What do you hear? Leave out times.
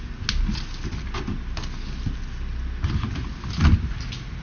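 Handling noises: scattered clicks, knocks and rustles as laundry and a detergent bottle are gathered up.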